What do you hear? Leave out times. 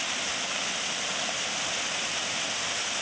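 Spring-fed waterfall pouring over a rock face into a shallow pool, running at an unusually heavy flow: a steady rush of falling and splashing water.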